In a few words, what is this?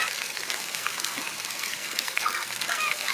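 children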